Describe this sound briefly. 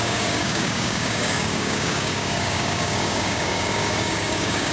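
Sport motorcycle running steadily while being ridden, its engine drone mixed with constant wind rush on the microphone.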